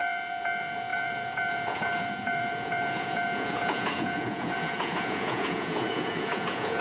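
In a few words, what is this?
crossing bell and train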